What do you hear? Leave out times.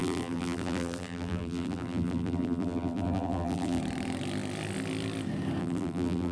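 A stripped-down 2007 Hi Tong 150cc GY6 four-stroke single-cylinder scooter engine runs under throttle as it is ridden.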